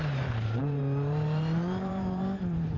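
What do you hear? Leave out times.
Rally cars driven hard on a wet stage: engines revving high, the note climbing through the gears and dropping sharply on lift-off and downshifts, again and again.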